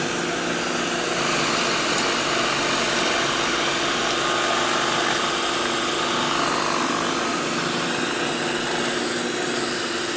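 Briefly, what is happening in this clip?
Drill press boring a 3/4-inch hole in wood, with a shop vacuum running alongside to suck up the chips: a steady, even machine noise with a constant hum.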